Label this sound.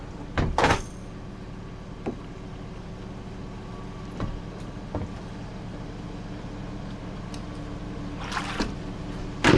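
boat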